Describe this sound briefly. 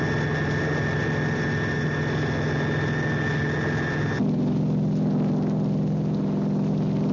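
Steady drone of a tandem-rotor helicopter's engine and rotors, with a constant whine on top.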